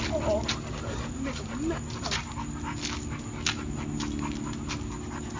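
Dogs panting during play, with scattered sharp clicks.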